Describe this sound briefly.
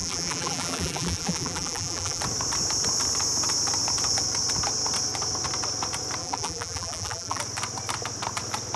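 Hooves of two Marwari horses walking on an asphalt road, a dense, uneven clip-clop of many hoof strikes.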